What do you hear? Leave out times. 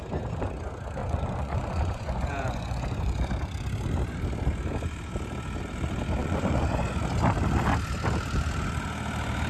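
Farmtrac 60 tractor's diesel engine running steadily while pulling a harrow, with a few sharp knocks along the way.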